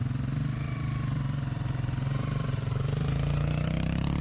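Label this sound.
birds, motorcycle engine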